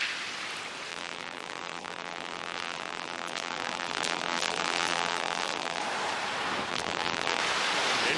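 Harbour waves at high water washing and splashing against the quay, swelling louder from about halfway through, with a few sharp splashes.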